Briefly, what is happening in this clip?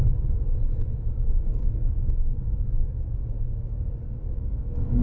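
Porsche 997.2 Carrera 4S flat-six engine and road noise heard from inside the cabin on track.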